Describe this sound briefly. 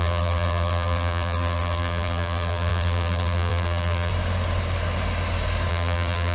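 Steady engine noise from an Airbus A380 under pushback by its tow tug on the apron: a continuous low hum with an even hiss and faint whine above it.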